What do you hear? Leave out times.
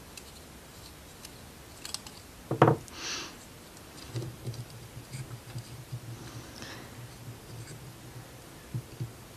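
Small clicks, taps and light rubbing from handling thin laser-cut plywood model parts.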